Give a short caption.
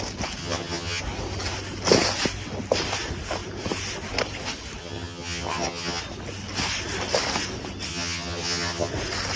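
Footsteps on a woodland trail thick with dry fallen leaves, at a steady walking pace, each step a short rustle.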